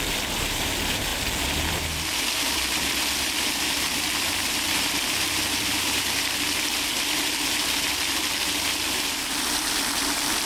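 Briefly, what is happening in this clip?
Fountain jets splashing steadily onto wet brick paving, a dense hiss of falling water whose tone shifts abruptly a few times where the shots change. A low hum runs beneath it in some stretches.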